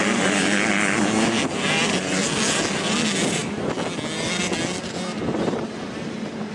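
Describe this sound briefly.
Several 85cc two-stroke motocross bikes racing, their engines revving up and down through the gears in a layered, overlapping din.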